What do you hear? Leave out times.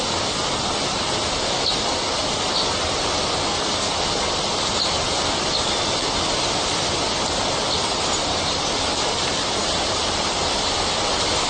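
Forest ambience.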